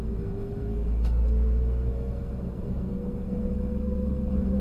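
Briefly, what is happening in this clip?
Car engine and road rumble heard from inside a moving vehicle, the engine's pitch rising and falling as it speeds up and slows.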